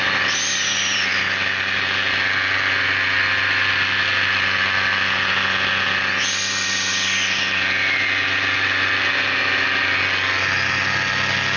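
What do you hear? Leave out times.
Electric motors and propellers of a small camera-carrying RC aircraft whining steadily, heard close up from its onboard camera.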